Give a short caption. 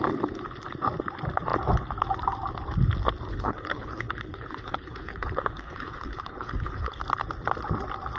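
Underwater sound picked up by a submerged camera.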